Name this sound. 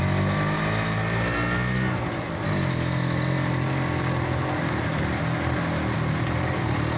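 motorcycle engine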